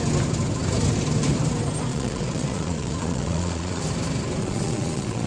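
Engine of an open safari truck running steadily, a constant low rumble heard from the rear seats. The sound is loud enough to drown out talk.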